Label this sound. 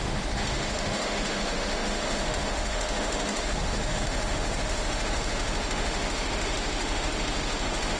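truck engine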